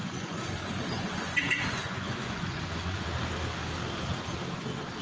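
A steady low engine hum, with a short metallic clink about one and a half seconds in.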